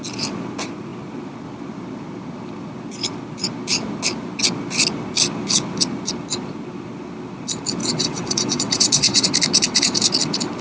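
Light taps of a thin rod against a glass candle jar: two single taps, then an even run of about three taps a second, then a fast flurry of ticking that stops abruptly.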